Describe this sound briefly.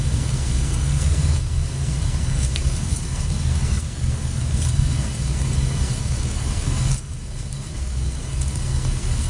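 Hands squeezing and stretching sticky sugar slime.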